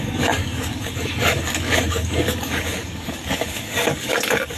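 Plastic bag crinkling and a cardboard box being handled as a small electric cooking pot is pulled out of its packaging. Scattered sharp crackles, with the loudest cluster near the end.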